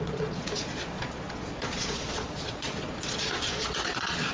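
A sheet of A4 paper being folded by hand: rustling and crackling as the small corner triangles are tucked inward and the creases pressed flat. The sounds are sparse at first and come quicker and louder over the last second and a half.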